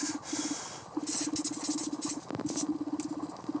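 Felt-tip marker scratching across paper in short strokes, with pauses between them, as an equation is written, over a low droning tone. There is a single small tick about halfway through.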